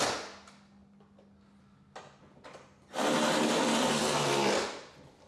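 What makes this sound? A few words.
power ratchet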